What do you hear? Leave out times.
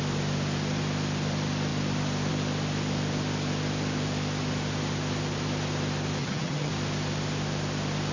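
Steady hiss with a low electrical hum underneath: the noise floor of an old film transfer, with no sound from the scene itself.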